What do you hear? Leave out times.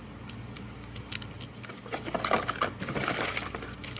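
Cardboard box inserts and clear plastic packaging crinkling and rustling as a boxed camera is unpacked by hand, with a few light clicks.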